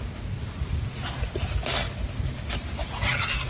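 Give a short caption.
Pages of a glossy book being handled and turned by hand: faint paper rustling.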